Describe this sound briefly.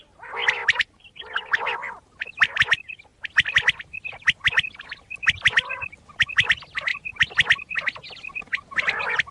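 Common quail calling.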